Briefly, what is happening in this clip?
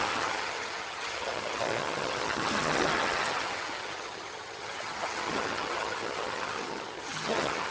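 Ocean surf: waves washing in and drawing back.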